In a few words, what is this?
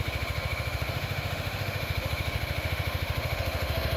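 scooter engine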